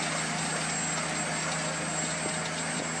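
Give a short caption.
Grimme Varitron 270 self-propelled potato harvester's diesel engine running steadily under load.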